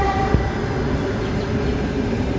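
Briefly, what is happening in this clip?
Passenger train coaches rolling past close by.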